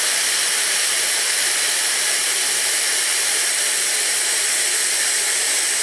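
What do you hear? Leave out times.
Compressed air rushing out of a Brute air compressor's tank through its pulled safety (pressure-relief) valve: a loud, steady hiss as the tank is emptied of pressure.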